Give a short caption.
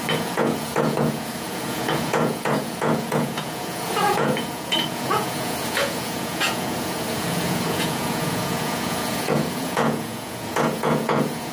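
Steel meat cleaver chopping chicken on a wooden butcher's block: runs of sharp, quick chops with short pauses between them.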